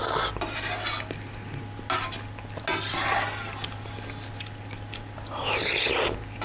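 Eating sounds: a slurp of ramen noodles just after the start, then a spoon clicking twice and scraping against a thin metal pot while scooping, and a longer, louder slurp of broth from the spoon around six seconds in.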